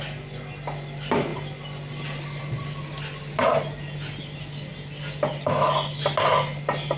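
A plastic spatula stirring flat rice noodles in a nonstick frying pan, making scattered knocks and scrapes against the pan, more often in the second half, over a steady low hum.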